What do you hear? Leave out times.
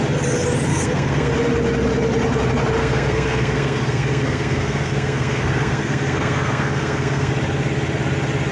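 Parked Kenworth semi-truck rig with a refrigerated trailer idling: a steady, low diesel hum.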